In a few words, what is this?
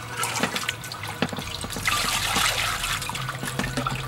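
rooster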